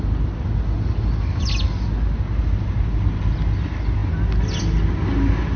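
Birds chirping: a quick run of short chirps at the start, then two high falling calls about three seconds apart, over a steady low outdoor rumble.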